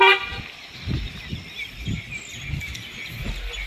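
Birds chirping faintly over soft, regular footsteps on a dirt road. Just after the start comes a short, loud pitched call, the loudest sound here.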